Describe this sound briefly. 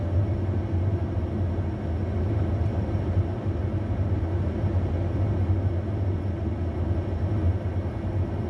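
Steady cabin noise inside a Bombardier Challenger 350 business jet descending to land: a constant low roar from its rear-mounted turbofan engines and the air rushing past, with a faint high steady whine above it.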